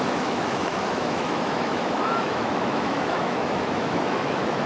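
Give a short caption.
Steady rushing rumble of a Hong Kong Light Rail Phase 1 car running away down the track as it leaves the stop, over city background noise.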